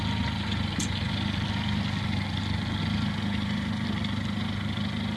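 115-horsepower outboard motor idling steadily, a low even hum.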